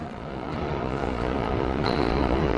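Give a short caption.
New York City subway trains in a station.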